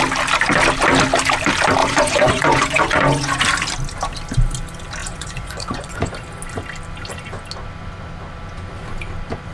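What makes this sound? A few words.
liquid pouring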